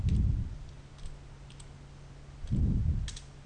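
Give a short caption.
Computer keyboard keys tapped in an uneven run as a short phrase is typed, over a steady low hum. There are a few soft low thumps.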